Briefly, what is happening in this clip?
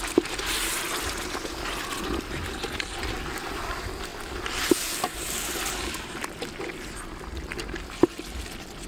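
Chicken and sliced palm fruit sizzling and bubbling in a large metal cooking pot, while a metal ladle stirs and clicks now and then against the pot's side.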